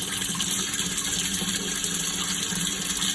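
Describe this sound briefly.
Filtered rainwater pouring from a PVC inlet pipe into an underground storage tank, splashing steadily onto the water surface.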